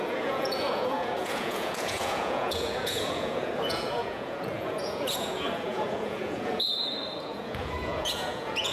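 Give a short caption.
Basketball game sounds in a large echoing gym: a basketball bouncing on the hardwood floor.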